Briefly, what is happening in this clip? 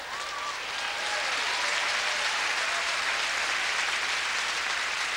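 Theatre audience applauding after a comedy punchline.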